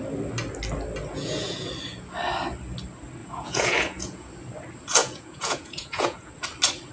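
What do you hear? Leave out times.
Slurping instant noodles and soup broth from a plastic spoon, in a run of short wet bursts and mouth smacks, with sharp clicks of the spoon against the plastic tray.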